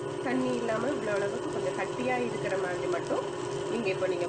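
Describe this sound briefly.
Tabletop wet grinder running steadily, its stone roller turning in a steel drum and grinding soaked parboiled rice into murukku batter.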